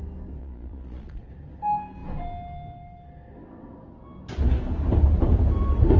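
Tobu 30000-series electric train with Hitachi IGBT-VVVF drive coming to a stop: the steady motor tones die away at the start and brief high tones sound about one and a half seconds in. About four seconds in, the passenger doors slide open with a loud, sudden burst of noise.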